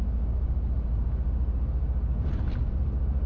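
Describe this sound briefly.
Cab interior of a fully loaded Shacman X3000 heavy truck on the move: a steady low engine drone under road and wind noise, the engine's pitch changing a few times.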